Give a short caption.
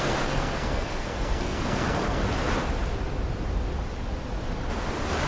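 Ocean surf washing onto a shore.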